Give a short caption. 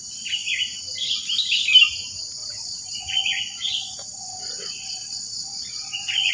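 Wild birds calling in the trees.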